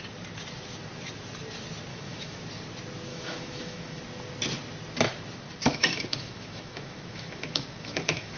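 Hard plastic model kit parts and parts trees being handled and set down on a table: a scattering of light clicks and taps, starting about four seconds in after a quiet stretch.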